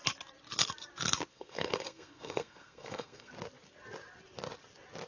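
A crunchy snack bitten with a few sharp crunches, then chewed with open, crunchy chewing about twice a second.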